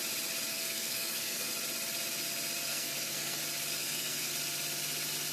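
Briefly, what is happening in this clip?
A 3D-printed peristaltic pump, driven by an IKEA FIXA drill's motor and planetary gearbox, running steadily at full speed (100% duty cycle), with a steady whine over a hiss. Its outlet hose pours a stream of water into a stainless steel sink.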